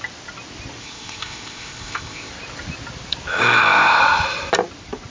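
A man's long breathy sigh, voiced and falling in pitch, lasting just over a second a little past halfway through, with a short click right after it. It is a sigh of appreciation at the roasty aroma of a freshly poured stout. Otherwise only a faint background with a few small ticks.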